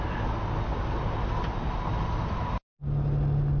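Semi-truck engine drone and road noise heard inside the cab while driving. About three-quarters of the way in, the sound cuts out for a moment and comes back with a steadier, deeper hum.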